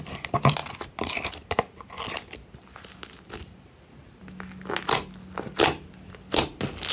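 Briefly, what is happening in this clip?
Hands squishing, pressing and stretching a large mass of slime mixed with small beads, giving irregular sticky pops, clicks and crackles as it is worked.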